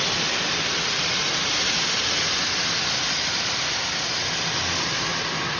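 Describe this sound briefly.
Water spray from a Ryko automatic car-wash gantry striking the car, heard from inside the cabin.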